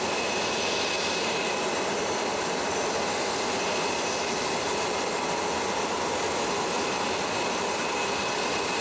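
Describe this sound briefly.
Steady whine and rush of a jet turbine engine running, even and unchanging, with a thin constant whine over the noise.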